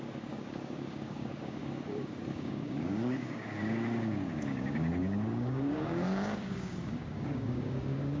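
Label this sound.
car engine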